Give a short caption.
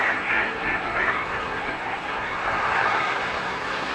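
Mallard hen quacking.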